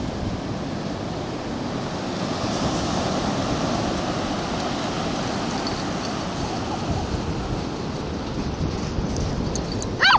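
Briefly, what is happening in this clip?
Steady surf wash.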